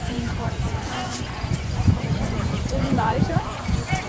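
Hoofbeats of a horse galloping on turf, a run of irregular dull thuds, with faint voices talking in the background.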